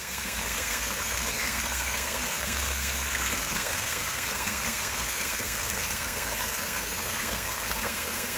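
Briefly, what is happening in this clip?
Water pouring off a small garden water wheel and a fountain jet splashing into a pond.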